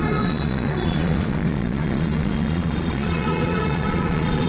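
Steady low rumble of wind buffeting a phone microphone and road noise from a moving bike, with faint higher tones coming and going near the start and again near the end.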